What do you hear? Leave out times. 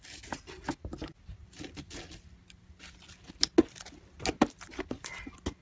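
Floam, white slime mixed with pink foam beads, being squeezed and pressed by hand: many small, irregular crackles and pops.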